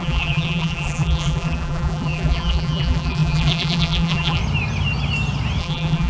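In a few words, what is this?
turkey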